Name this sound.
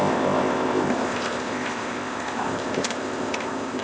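chewing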